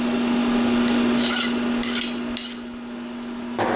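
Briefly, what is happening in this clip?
Hand deburring of a freshly milled steel vise jaw.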